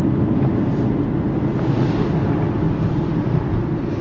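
Hyundai car driving, heard from inside the cabin: a steady low rumble of road and engine noise.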